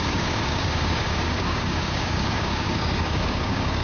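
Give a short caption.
Honda CBR1100XX Super Blackbird's inline-four engine idling steadily in neutral.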